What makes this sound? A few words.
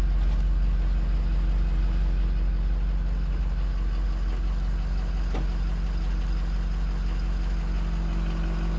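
truck engine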